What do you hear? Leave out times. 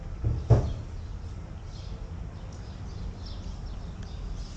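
Small birds chirping over a steady low background rumble.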